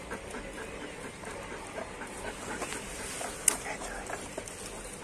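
Dogs panting faintly, a quick, even rhythm of breaths, with a single sharp click about three and a half seconds in.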